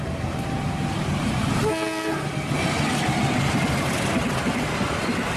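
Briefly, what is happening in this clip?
KAI diesel locomotive hauling a passenger train past.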